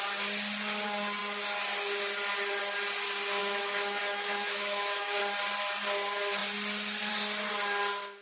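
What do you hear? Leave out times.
Random orbital sander running on wooden boards with 220-grit paper, a steady motor hum with sanding noise.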